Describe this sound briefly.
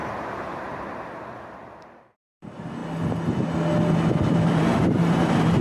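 A train running on rails fades away.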